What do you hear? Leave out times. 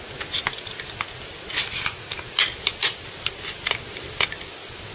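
Small metal clicks and taps from an ISSC M-22 .22 LR pistol's slide, barrel and recoil spring being handled as the spring is worked over the barrel to put the pistol back together.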